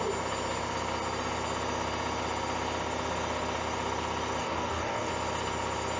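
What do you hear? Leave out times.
Hoover Dynamic 1400 front-loading washing machine running mid-cycle.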